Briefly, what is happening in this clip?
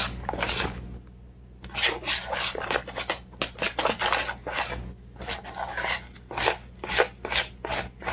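A fork beating eggs into a thick batter in a bowl: quick, repeated strokes of the fork scraping and clicking through the batter against the bowl.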